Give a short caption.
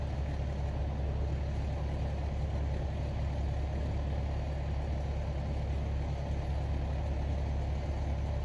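Vehicle engine idling, a steady low hum that holds unchanged throughout.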